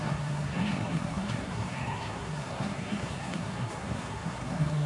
W Fort St, Detroit, MI, USA - street
Michigan, United States